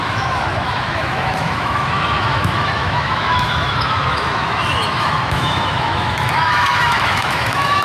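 Steady din of a large hall full of volleyball games and spectators, with the sharp smacks of volleyballs being hit and hitting the floor, which come more often in the second half. Players shout and cheer near the end as the rally finishes.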